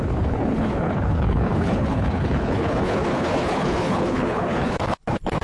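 Propeller-driven racing plane's piston engine running close by, loud enough to overload the recording, with two brief dropouts about four and a half seconds in.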